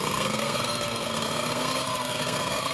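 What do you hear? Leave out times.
Drag-racing motorcycle engine revved at a standstill, its pitch swinging up and down with repeated throttle blips, with a few brief drops in level.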